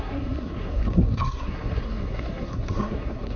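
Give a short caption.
Mountain bike descending a dirt and gravel trail at speed: steady wind noise on the action-camera microphone, with tyre noise and frequent clicks and knocks from the bike rattling over bumps.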